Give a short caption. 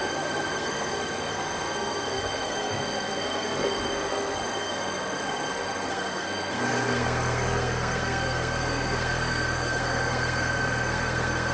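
Mazak CNC lathe running a live-tool end-milling cycle with coolant on: a steady high whine over machine hum.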